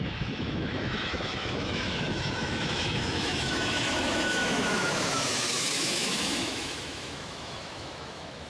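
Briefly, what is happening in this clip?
Twin-engine jet on landing approach passing low overhead.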